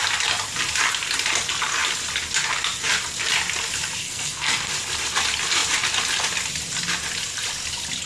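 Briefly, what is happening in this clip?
Kitchen tap running into a stainless steel colander of mussels being rinsed by hand, the shells clattering against each other and the metal bowl.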